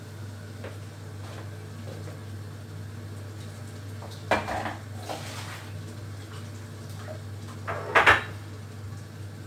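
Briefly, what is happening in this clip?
Kitchen dishes and utensils clattering.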